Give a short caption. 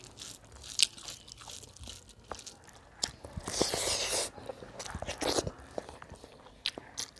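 Close-up eating sounds of a person biting and chewing food: many small wet mouth clicks.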